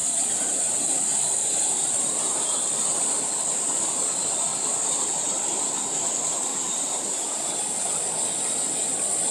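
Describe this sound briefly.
Steady rushing of a fast mountain river.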